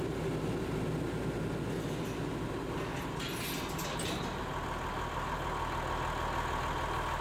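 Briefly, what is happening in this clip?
Farm tractor engine running steadily, heard from inside the cab.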